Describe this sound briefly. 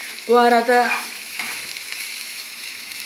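Minced meat sizzling in a non-stick frying pan as a spoon stirs it, with a steady high sizzle and a few sharp scrapes and taps of the spoon on the pan.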